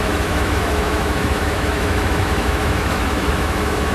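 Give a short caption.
Propane forklift engine running steadily with a low hum.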